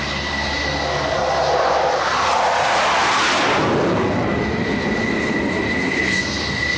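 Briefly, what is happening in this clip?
Jet aircraft passing low overhead under power as it is waved off a carrier landing and goes around.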